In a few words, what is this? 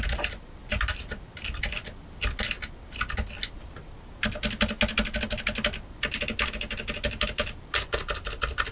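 mechanical keyboard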